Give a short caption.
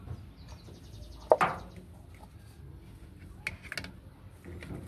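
Scattered clicks and light knocks from a washing machine's plastic drain pump assembly and its rubber hoses being handled.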